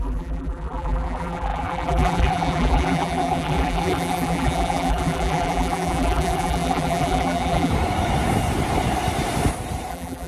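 Odakyu commuter train passing through the station at speed alongside the platform. The rush of wheels on rail builds over the first two seconds and holds loud, with a steady ringing tone over it. It cuts off sharply near the end as the last car goes by.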